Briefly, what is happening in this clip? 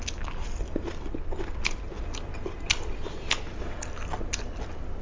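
Close-miked biting and chewing of crisp Fuji apple slices: many sharp, irregular crunches as the apple is bitten and chewed.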